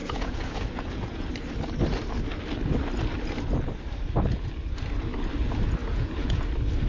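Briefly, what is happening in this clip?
Wind buffeting an action camera's microphone while a mountain bike is ridden over rough trail, with the bike rattling and knocking over bumps many times.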